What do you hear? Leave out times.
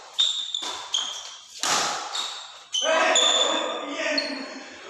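Badminton rackets striking a shuttlecock several times in quick succession during a rally, the sharp hits echoing in a large hall.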